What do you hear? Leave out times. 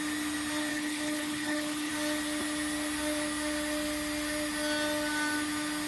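CNC engraving and milling machine at work: the spindle runs with a steady whine while the cutter mills a clamped board.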